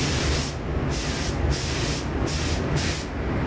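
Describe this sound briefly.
Compressed-air paint spray gun hissing in bursts as the trigger is pulled and released.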